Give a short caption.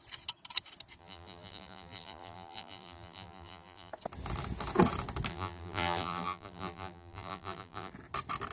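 Metal fuel pump lock ring being turned with a spanner tool on a plastic fuel tank: scattered clicks and scraping of the ring and tool.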